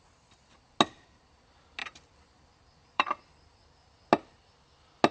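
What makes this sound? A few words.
digging tool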